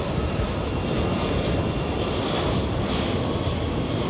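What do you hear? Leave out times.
A jet airliner's engines on departure: a loud, broad rushing rumble with a faint whine that slowly falls in pitch.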